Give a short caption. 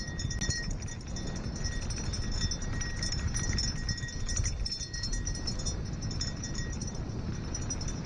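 Mountain bike coasting fast down a dirt road: wind buffeting the camera microphone over the tyres crunching on dirt and the bike rattling on the rough surface.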